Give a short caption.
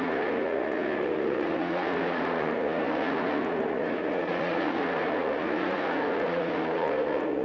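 Several dirt track race car engines running hard at once as the cars race around a dirt oval. Their pitches rise and fall, overlapping, as the cars go through the turns and pass by.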